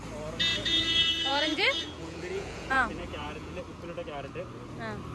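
A vehicle horn sounds once, a steady blare of a little over a second, over the low rumble of road traffic.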